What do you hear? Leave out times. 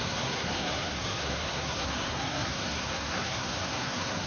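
Claas Lexion 7500 Terra-Trac combine running as it harvests corn with its 12-row chopping corn head, a loud steady mechanical rush of engine, header and threshing.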